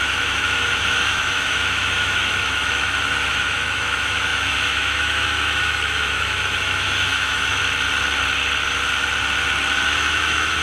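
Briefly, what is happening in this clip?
Small aircraft engine and propeller of a powered paraglider running steadily in flight.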